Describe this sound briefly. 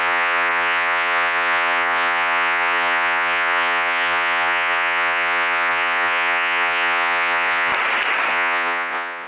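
A large crowd applauding.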